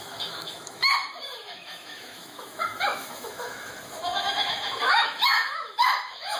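Cavalier King Charles Spaniel puppies yipping and whining in play: a string of short calls that fall in pitch, coming thicker and louder from about four seconds in.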